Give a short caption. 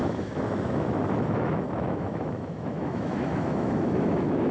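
Rough sea surging and breaking in foam below a seafront railing, mixed with gusty wind buffeting the microphone.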